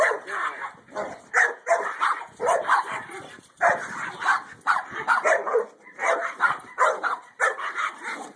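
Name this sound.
dog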